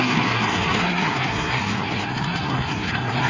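Cotton picker's diesel engine running steadily while its basket is raised to dump.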